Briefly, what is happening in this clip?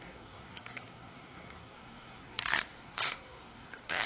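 Ratcheting hand screwdriver loosening a bolt on a turntable's tone arm clutch assembly.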